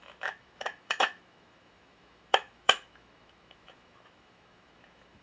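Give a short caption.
Small metal muffler parts clinking: a thin hand tool tapping and scraping against a steel muffler ring, in scattered sharp clinks with a short ring.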